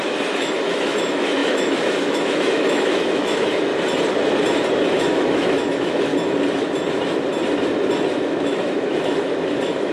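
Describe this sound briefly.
Freight train of tank wagons passing close by, its wheels clattering over the rail joints.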